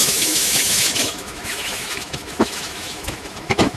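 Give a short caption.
Kitchen clean-up handling sounds: scattered knocks and clicks of items being picked up and set down on a granite countertop.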